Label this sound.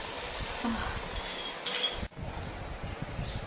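chopsticks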